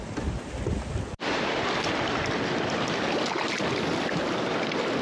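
Small waves slapping and splashing against a fishing kayak's hull, with wind on the microphone; the splashing becomes louder and closer about one and a half seconds in.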